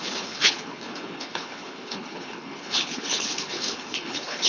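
Plastic packaging crinkling and rustling as packed garments are handled, in short irregular bursts of crackle, the loudest near the end.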